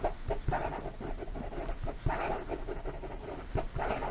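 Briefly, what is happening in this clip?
Vintage Sheaffer Student fountain pen's stiff medium steel nib scratching across notebook paper in quick, looping handwriting strokes, faint and irregular.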